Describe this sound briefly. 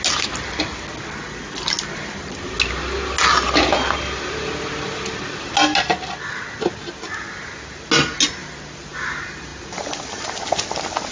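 A metal ladle and a metal lid knocking against an aluminium cooking pot: a few sharp clinks.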